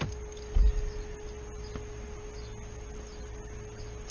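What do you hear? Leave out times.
A Rover 75 having its ignition switched on from outside the car.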